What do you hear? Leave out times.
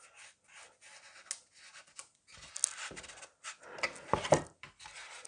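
Hands pressing a small carpet piece into a scale model car's interior.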